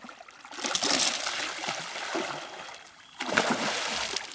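Hooked barramundi thrashing at the water's surface beside the boat: two bouts of heavy splashing, the first beginning about a second in and the second, the louder burst, about three and a half seconds in.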